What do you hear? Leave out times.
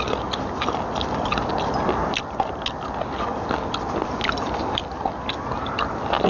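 Close-miked chewing and crunching of sliced raw skate with kimchi, with many sharp mouth clicks and smacks.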